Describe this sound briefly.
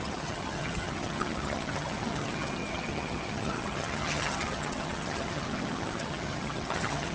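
Steady rush of a shallow river flowing over stones.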